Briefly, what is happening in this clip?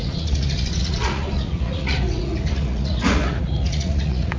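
Outdoor ambience: small birds chirping now and then over a steady low rumble, with scattered short rustles and clicks.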